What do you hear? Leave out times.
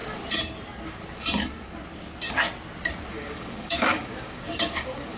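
Spoon stirring and scraping through shredded chicken and vegetables in a metal pot.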